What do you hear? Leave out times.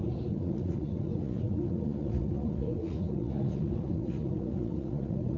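Steady low room hum.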